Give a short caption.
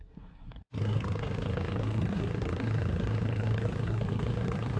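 Engine of a small outrigger fishing boat running steadily while under way, a loud, even drone.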